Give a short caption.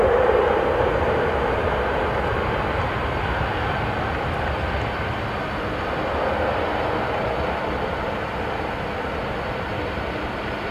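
Boeing 747 freighter's four turbofan engines running as the jet rolls along the runway.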